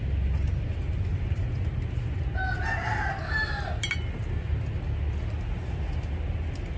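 A rooster crowing once, a call of just over a second starting about two and a half seconds in, over a steady low rumble; a sharp click follows just after the crow.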